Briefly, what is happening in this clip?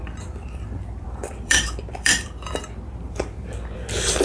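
Eating sounds: chewing, with a dozen or so sharp clicks and clinks of a spoon on china plates scattered through.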